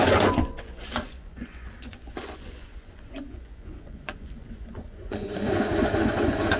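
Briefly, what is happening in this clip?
Domestic sewing machine stitching in three short runs, basting the pleats of clear vinyl near the edge. A brief, louder noise follows each run.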